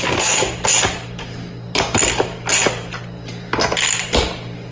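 Hand driver turning in the bolts of a beadlock ring on a UTV wheel: about five short bursts of metallic clicking and clinking as the tool and bolts work.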